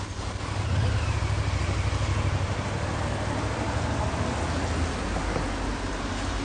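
Low, uneven rumble of a motor vehicle's engine, swelling about a second in and then easing off.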